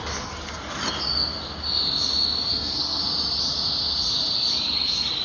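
A high-pitched insect trill, steady and unbroken, starting about a second in, over a faint low hum.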